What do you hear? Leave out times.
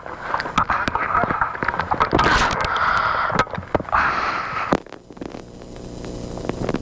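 Clatter, clicks and rustling of harness and gear in a race car's cockpit as the driver unbuckles and climbs out.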